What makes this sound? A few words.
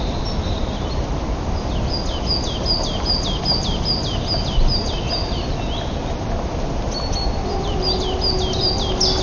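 sparrow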